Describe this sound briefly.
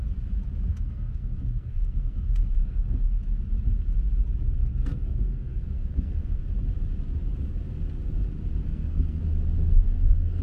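Inside a moving car's cabin: a steady low rumble of engine and tyres on a wet road.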